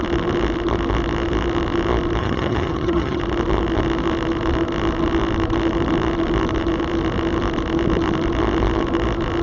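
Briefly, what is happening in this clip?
Bicycle rolling along a paved trail, with steady tyre and wind noise, a constant hum and scattered light clicks and rattles from bumps in the surface.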